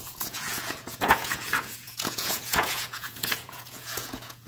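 Paper pages of a hardcover picture book being turned, with a series of short, irregular rustles and flicks.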